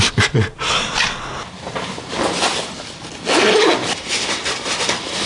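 Waterproof jacket zip being pulled and the fabric rustling, with a louder rasping stretch near the end.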